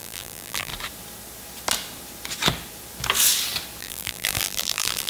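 Pokémon trading cards being handled and set down on a wooden table: a few scattered soft clicks and slides, with denser handling noise building near the end.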